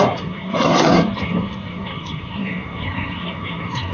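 A concrete block scraping twice as it is pushed into place on top of a stack of blocks, two short rough scrapes in the first second and a half. After that a low steady hum and faint bird chirps.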